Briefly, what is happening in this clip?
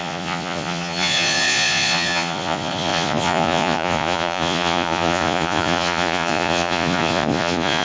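Small steam locomotive and its coaches arriving.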